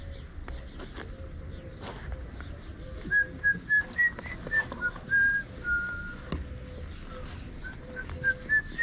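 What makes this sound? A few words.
whistling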